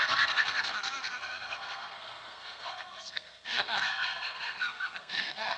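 An audience laughing. The laughter dies down, then breaks out again loudly about three and a half seconds in.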